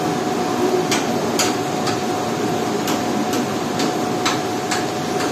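Regular ticking, about two sharp ticks a second with one skipped beat, over a steady background hum.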